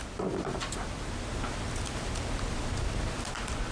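A few light clicks and a knock as small candy-kit packets and a thin plastic mould tray are handled on a tabletop, over a steady hiss.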